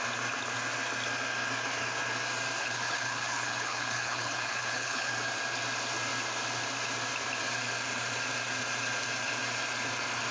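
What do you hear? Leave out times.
Motor-driven aluminium meat grinder running steadily while it extrudes soft white strands through its plate.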